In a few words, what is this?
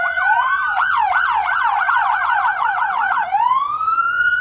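police siren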